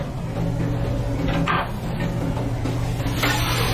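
Kitchen work sounds over a steady low machine hum: a sharp clack about one and a half seconds in, and a short clattering rattle near the end.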